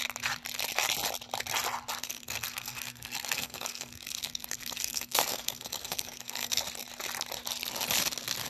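Clear plastic wrapper of a Topps baseball card rack pack crinkling and tearing as fingers peel it off the stack of cards, a continuous crackle of small snaps. A faint steady hum sits underneath.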